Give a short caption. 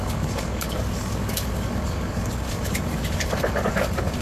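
Knife slicing raw beef on a plastic cutting board: scattered light taps of the blade on the board, with a few sharper clicks, over a steady low hum.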